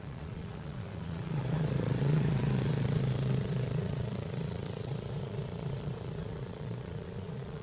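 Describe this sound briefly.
A motor vehicle's engine passing by.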